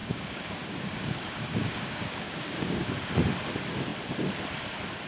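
Wind buffeting the microphone in irregular low gusts, the strongest about three and a half seconds in, over a steady hiss of small waves on the shore.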